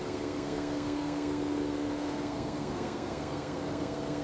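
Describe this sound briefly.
Steady hum of an air-conditioning and ventilation system.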